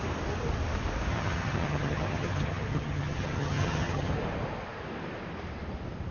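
Wind buffeting the microphone over the rush of ocean surf.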